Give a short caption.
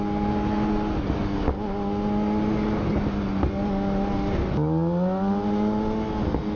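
Yamaha FZ1's inline-four engine held at mid-to-high revs while riding, the throttle repeatedly snapped shut and cracked open again, with a bang each time the power comes back in. The rider suspects the bang is a by-product of the fuel injection cutting the injectors completely on closed throttle.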